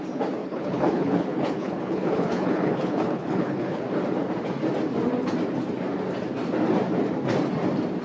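Narrow-gauge passenger car running along the track, heard from inside the car: a steady rumble with occasional sharp clicks.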